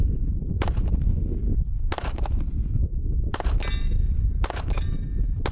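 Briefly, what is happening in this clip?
AR-15 rifle with a 20-inch barrel firing 5.56 M855 green-tip rounds at an AR500 steel plate.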